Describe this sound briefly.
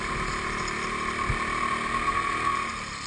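Go-kart motor running steadily as the kart laps an indoor track, its pitch rising and falling with speed.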